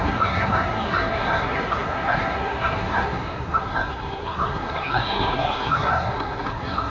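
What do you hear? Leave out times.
A flock of Canada geese honking, many short calls overlapping at an uneven rate over a low steady rumble.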